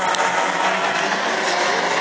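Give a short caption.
Several banger-racing cars' engines revving up and down as they race around the track, with tyres squealing and skidding at times.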